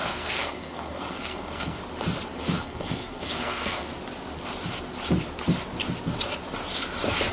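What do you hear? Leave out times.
Silicone spatula stirring flour, oil and water in a stainless steel mixing bowl, in irregular scraping strokes with light clicks against the metal, as the mix comes together into a sticky, shaggy bread dough.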